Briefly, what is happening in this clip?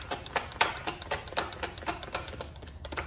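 Tarot deck being shuffled by hand.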